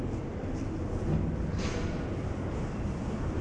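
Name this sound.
subway train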